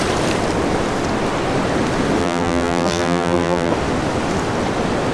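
Steady rushing noise of wind and river water, with two faint clicks, one just after the start and one about two and a half seconds in.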